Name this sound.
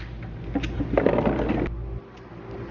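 metal parts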